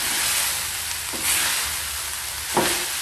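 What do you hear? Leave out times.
Ground soya chunks and onions sizzling as they fry in a stainless steel pan, with a spatula stirring and scraping across the pan in repeated strokes.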